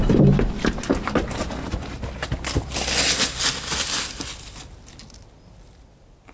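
Footsteps climbing a dirt trail with log steps: scattered scuffs and knocks, with a brief rustling hiss about two and a half to three and a half seconds in, the sound gradually fading out toward the end.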